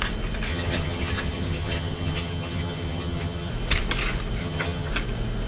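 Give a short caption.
Scattered small clicks and faint scrapes of a hand tool working on the Syma X8C quadcopter's plastic frame, trimming around the rear LED wire's joint to free it from the flight control board. A faint steady high tone sits behind.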